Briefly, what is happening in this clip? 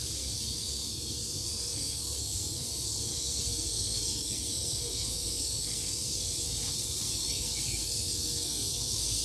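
Outdoor ambience.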